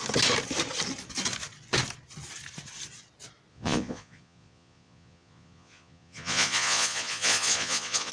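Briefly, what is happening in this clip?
Cardboard packing and plastic wrap being pulled and torn off metal shelving parts: irregular tearing and crinkling with sharp knocks and clicks.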